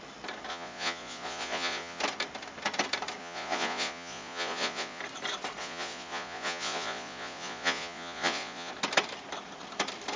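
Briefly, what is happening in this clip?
A hamster gnawing on the wire bars of its cage: a rapid, irregular clicking and rattling of teeth on metal that goes on throughout.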